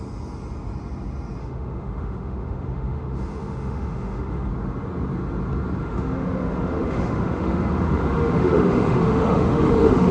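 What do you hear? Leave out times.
Siemens Vectron electric locomotive hauling Intercity coaches pulling in alongside the platform.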